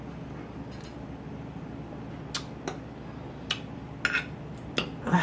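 Metal fork clinking against a glass food container, about five sharp clicks in the second half, as banana slices in hot sauce are speared and lifted. Near the end there is a short breathy mouth sound.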